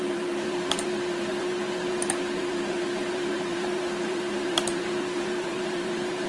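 Computer mouse clicking: four sharp clicks, a second or more apart, some doubled, over a steady hum and hiss.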